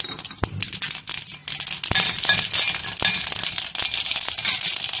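Mustard seeds, urad dal and chana dal sizzling in hot oil in a stainless steel kadai, the mustard seeds crackling and popping, with a spoon scraping and clinking against the steel pan as they are stirred.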